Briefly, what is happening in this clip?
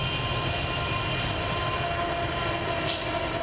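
Pacific National freight train passing close by.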